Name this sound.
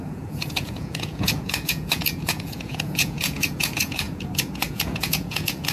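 magnetic contactor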